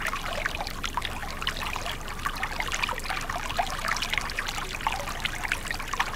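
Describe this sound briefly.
Stream ambience: water trickling and babbling steadily, with a constant patter of small splashes.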